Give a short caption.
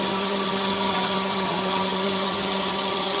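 3 hp electric grain-breaking machine running steadily while it grinds rice grain fed from its hopper: a constant grinding hiss with several steady motor tones held through it.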